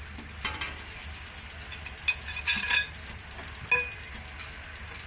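Scattered light clinks and knocks of hard objects being handled, over a low steady hum, with one sharper clink about three and a half seconds in that rings briefly.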